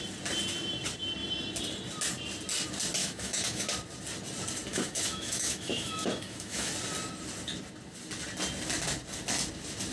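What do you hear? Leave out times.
Scissors snipping through a thin plastic courier bag, the plastic crackling and rustling as it is cut and pulled open.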